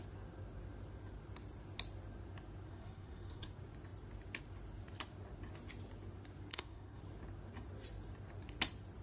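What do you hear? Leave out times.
Irregular small clicks and taps of a plastic spudger and fingertips prying and handling small parts inside the opened frame of an Asus Zenfone Go phone, over a faint steady hum.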